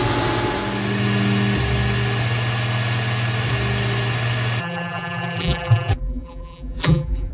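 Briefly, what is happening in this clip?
QIDI X-CF Pro 3D printer running a print, its fans and stepper motors whirring with motor tones that shift in pitch as the head moves.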